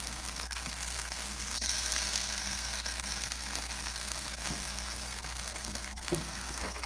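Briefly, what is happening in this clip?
Takoyaki batter of okonomiyaki flour and shredded cabbage sizzling steadily in the wells of a hot takoyaki plate. A few light taps of the bamboo skewer turning the balls can be heard now and then.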